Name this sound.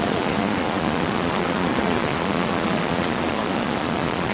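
river rapids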